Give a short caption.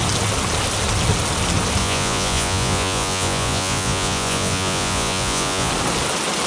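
Steady, soft rain falling on a surface.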